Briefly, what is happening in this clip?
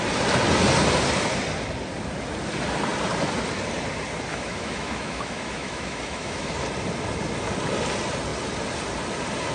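Small ocean waves breaking on a sandy shore and washing up the sand.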